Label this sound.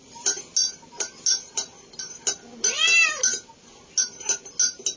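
spoon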